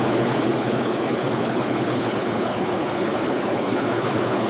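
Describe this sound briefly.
T-38 Talon jet in flight, heard from inside the aircraft: a steady rush of engine and air noise.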